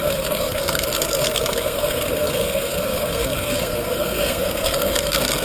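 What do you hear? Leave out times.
Wind rushing over an action camera's microphone and the rumble of mountain-bike tyres rolling downhill, steady and loud.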